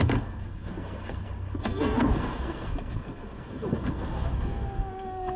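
A fishing boat trolling on rough water, with a steady low rumble from the motor and waves. Sharp knocks and clatter of gear are handled on deck in the first half. Near the end a steady pitched tone is held for about a second.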